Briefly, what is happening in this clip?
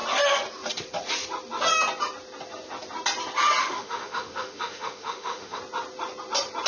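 Light clinks and taps of square steel tube pieces being handled and set down on a concrete floor, with chickens clucking in short pitched calls and a faint steady hum underneath.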